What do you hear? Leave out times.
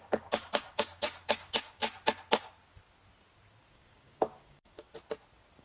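Claw hammer driving 4-inch nails into the wooden studs of a wall frame.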